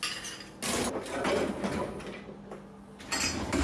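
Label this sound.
clatter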